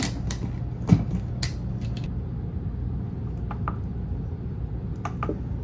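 A glass lid is set onto a Crock-Pot slow cooker with a few clinks and a knock, the loudest about a second in. After that come short, light clicks as the slow cooker's control-panel buttons are pressed to set the timer. A steady low hum runs underneath.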